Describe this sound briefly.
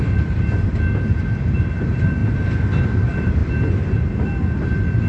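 A CSX freight train of flatcars rolling past at a grade crossing: a steady, even rumble of wheels and cars on the rails, with a steady high-pitched ringing tone over it.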